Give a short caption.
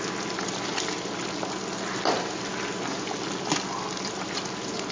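Chicken pieces simmering in garlic and oil in a frying pan, giving a steady faint sizzle.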